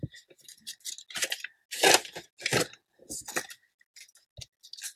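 Paper cash and envelopes being handled: faint, irregular rustles and crinkles of paper, the loudest about two seconds in.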